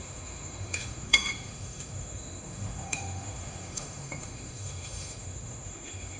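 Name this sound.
spoon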